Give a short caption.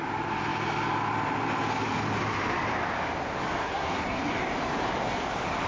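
HST (InterCity 125) Class 43 diesel power car approaching and passing at speed.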